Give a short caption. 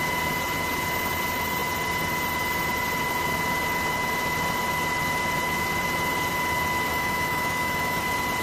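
Steady aircraft engine noise: a constant roar with a high, unchanging whine.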